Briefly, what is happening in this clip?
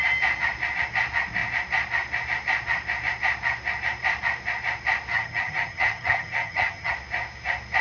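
Sound-decoder steam chuffing from an Sn3 brass K-27 model locomotive's Tsunami DCC decoder, played through its small onboard speaker. The exhaust beats repeat evenly.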